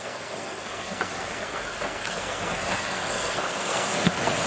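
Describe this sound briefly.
Steam-hauled passenger train approaching and passing close by: locomotive and carriage wheels clattering over the rail joints, growing louder as it nears. A thin high wheel squeal comes in over the clatter in the later part.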